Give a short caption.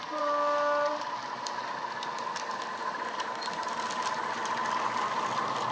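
Heljan Class 45 model diesel locomotive's DCC sound decoder, running a Legomanbiffo sound file through an EM1 speaker. It sounds a two-tone horn.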